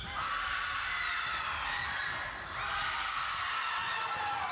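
Indoor volleyball play: shoes squeak repeatedly on the court floor and the ball is struck several times, in an echoing sports hall.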